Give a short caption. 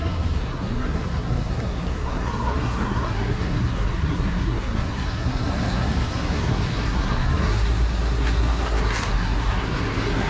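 Steady road traffic from cars moving along a busy city street, a continuous low rumble with vehicles passing close by.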